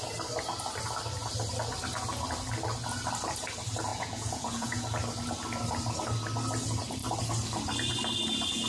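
A maida nimki deep-frying in hot oil in a steel kadai: steady sizzling with many small crackles and pops as it fries to golden.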